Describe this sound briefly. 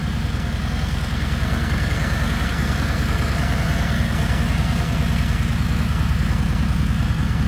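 Harley-Davidson Milwaukee-Eight 107 V-twin idling steadily.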